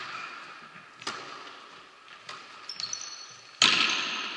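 Volleyball being struck during a rally on a hard gym court, several sharp hits, the loudest about four seconds in, echoing through the sports hall. Short high squeaks of shoes on the court come just before it.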